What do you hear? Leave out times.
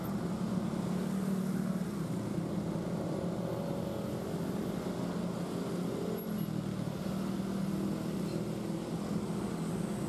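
Dense road traffic crawling past close by: the steady running of car, minibus and motorcycle engines.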